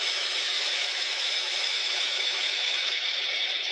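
Small personal blender running steadily at speed, grinding rice with a little warm butterfly pea tea; it switches on abruptly.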